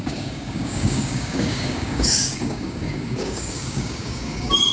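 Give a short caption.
Historic Chemins de fer du Jura locomotive Gem 4/4 No. 122 rolling slowly past at close range, with a steady low rumble from its running gear.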